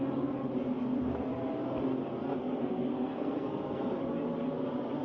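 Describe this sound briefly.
DTM GT3 race cars' engines running, a continuous drone of several overlapping engine notes whose pitch shifts slightly up and down.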